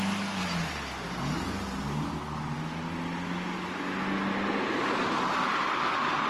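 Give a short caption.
Car engines revving as cars pull away.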